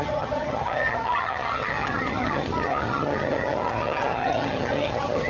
Soundscapes > Urban
Several vendors' voices amplified by megaphones and car horns.